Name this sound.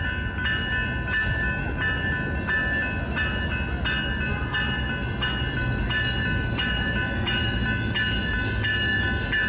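crossing bell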